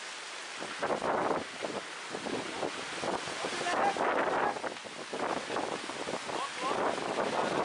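Storm wind gusting with heavy rain, the wind buffeting the microphone in a continuous rushing noise that swells and eases.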